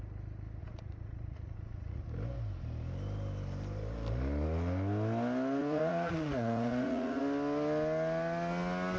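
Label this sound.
motorcycle engine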